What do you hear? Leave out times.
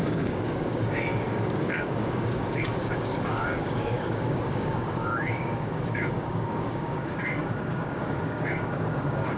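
U-2S turbofan jet engine spooling up for takeoff.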